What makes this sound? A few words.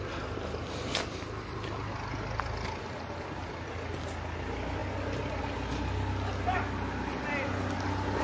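tractor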